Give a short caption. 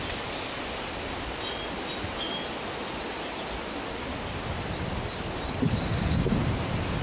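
Outdoor ambience: a steady hiss of breeze through foliage, with faint, short bird chirps repeating throughout.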